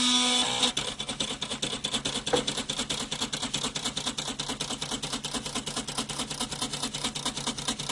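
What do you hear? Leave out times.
Homemade CD-drive dot matrix printer running: the CD-tray opening mechanism taps the pen down in a fast, even run of clicks while the CD sled stepper motors step the paper and pen across.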